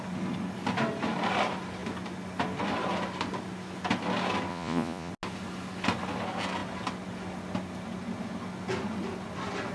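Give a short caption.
A long metal ladle stirs a large aluminium cooking pot of broth, with irregular scraping and clinking against the pot, over a steady low hum.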